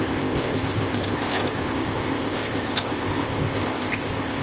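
Kitchen knife slicing venison into thin strips on a plastic cutting board: soft, irregular taps and squishes of the blade through the meat onto the board, over a steady low hum.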